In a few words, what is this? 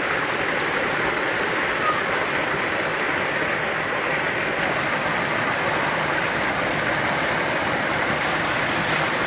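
waterfall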